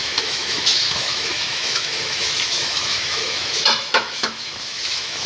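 Chopped onion and green chillies being scraped by hand off a ceramic plate into a bowl of gram flour: soft scraping and rustling over a steady hiss, with a few sharp knocks of the plate about three and a half seconds in.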